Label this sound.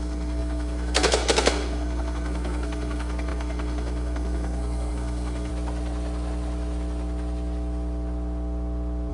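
gunshot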